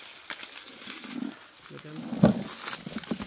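Dry corn stalks and leaves rustling and crackling as they are pushed through and picked, with one sharp crack about two seconds in, the loudest sound. Short, low vocal murmurs come and go.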